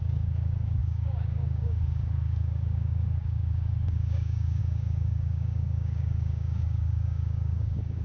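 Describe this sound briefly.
Car engine idling, a steady low drone that holds even throughout.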